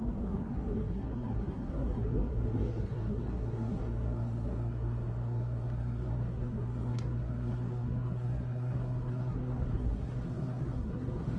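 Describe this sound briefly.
Car driving on the road, heard from inside the cabin: a steady low rumble of engine and tyre noise with a constant hum.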